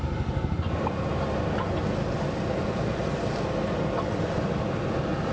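Steady loud roar of a street-stall gas burner under a large steel wok, with a few light scrapes of a steel ladle stirring thick sauce.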